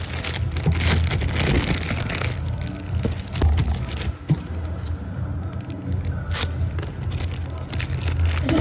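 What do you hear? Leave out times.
Plastic courier mailer bag crinkling and rustling as it is handled and turned over, with irregular sharp crackles and a few louder clicks, over a steady low hum.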